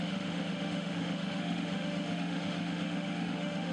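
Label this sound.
car engine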